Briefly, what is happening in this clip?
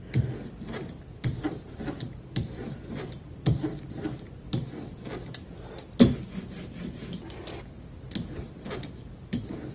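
Hand ink roller (brayer) rolling tacky printing ink over a polystyrene engraving block.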